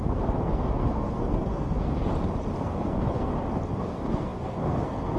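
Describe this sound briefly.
Strong wind buffeting the microphone in a steady low rumble, with sea waves washing against shore rocks beneath it.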